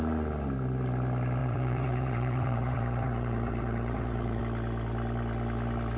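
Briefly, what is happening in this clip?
A BMW 3 Series sedan's engine starting.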